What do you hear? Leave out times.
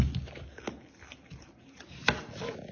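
Knife cutting through raw sweet potato onto a plastic cutting mat, mixed with a deer biting and crunching raw sweet potato pieces, in irregular sharp clicks and crunches.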